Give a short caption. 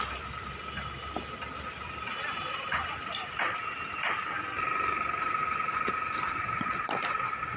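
Cricket ball and bat: a handful of sharp knocks as balls pitch on the concrete net strip and are played.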